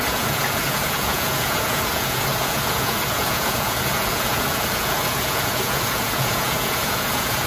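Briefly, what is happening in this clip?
Small garden waterfall splashing steadily over rocks into a pond, a constant even sound of falling water.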